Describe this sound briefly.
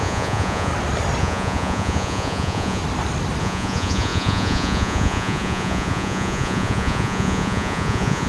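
Steady low outdoor rumble of distant road traffic.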